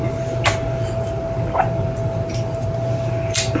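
A person gulping a drink straight from a glass bottle, with about three faint swallows over a steady low hum.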